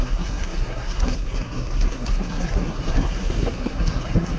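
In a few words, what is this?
mountain bike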